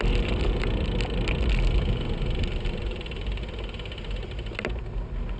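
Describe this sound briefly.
Bicycle riding along a tarmac path.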